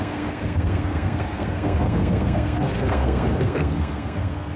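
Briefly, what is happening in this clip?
Water rushing down a log flume slide, over a steady low hum.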